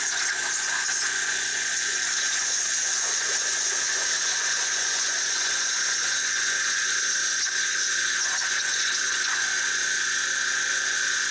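A 3100 PSI pressure washer with a zero tip, its straight jet of water cutting a trench in muddy soil: a steady, high-pitched hiss with a whine.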